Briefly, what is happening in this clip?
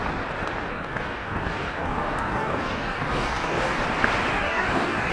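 Wind buffeting the microphone of a rider's helmet camera at a gallop: a steady rushing noise with a low rumble.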